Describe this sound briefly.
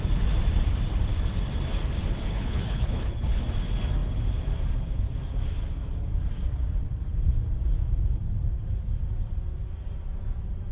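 Military jet transport aircraft passing overhead.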